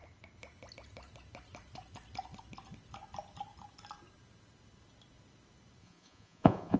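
Whisky glugging out of a bottle into a glass in a rapid run of short glugs for about four seconds. Near the end come two heavy knocks in quick succession.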